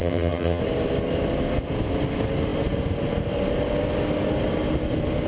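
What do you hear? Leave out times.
Car engine at full racing effort on a track, its pitch climbing in long pulls through the gears and dropping at each shift or lift, under a thick steady rush of wind and road noise on the microphone.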